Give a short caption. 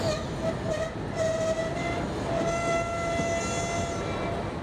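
Alco diesel locomotives running slowly along the track with a steady engine rumble and wheel noise.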